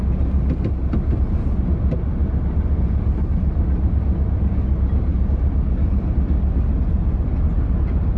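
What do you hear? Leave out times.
Freight train of tank cars rolling steadily past, a continuous low rumble heard from inside a car, with a few sharp clicks scattered through it.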